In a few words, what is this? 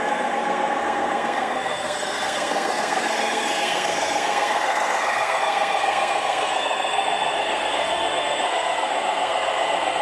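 engine sound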